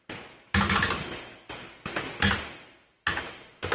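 Computer keyboard typing: a handful of separate keystrokes at an irregular pace, with short pauses between them.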